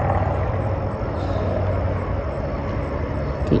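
Steady outdoor background ambience: a low, even rumble with faint high chirps repeating a few times a second.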